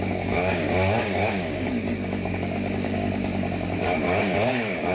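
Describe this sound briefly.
Chainsaw working on a dead tree, idling steadily and revved up several times.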